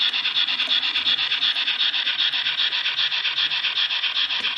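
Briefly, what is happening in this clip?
H0 Märklin model steam locomotive's sound decoder chuffing in a steady, rhythmic beat from a small speaker.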